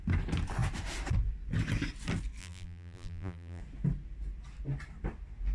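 Craft foam sheet being handled on a cutting mat: irregular rustles, light taps and clicks, busier in the first half and sparser after.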